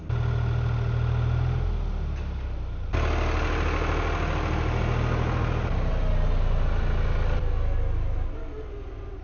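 Tractor diesel engine running close by while pulling a feed mixer wagon, with a loud hissing rush over it for a few seconds in the middle; the engine fades near the end as the tractor drives away.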